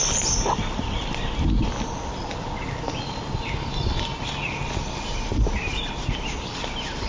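Small birds chirping in short repeated calls, with two dull low thumps about one and five seconds in.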